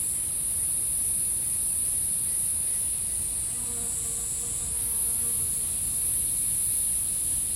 埔里鎮南村里, Nantou County, Taiwan - In the woods
Cicadas called, In the woods, Birds called
Zoom H2n MS+XY